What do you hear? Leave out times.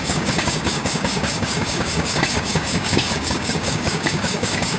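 Small model horizontal steam engine running fast, its exhaust a rapid, even stream of hissing puffs.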